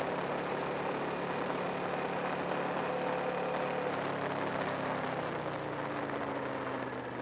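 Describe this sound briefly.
Motorcycle engine running at road speed.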